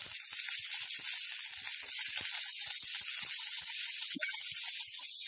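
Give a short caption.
Shredded cabbage sizzling with a steady hiss in hot oil in a kadhai, with a wooden spatula scraping and knocking against the pan in irregular clicks as it is stirred.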